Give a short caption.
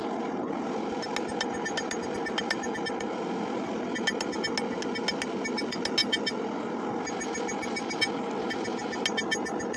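Hand hammer striking a steel pipe wrench on an anvil in runs of sharp metallic blows, some ringing.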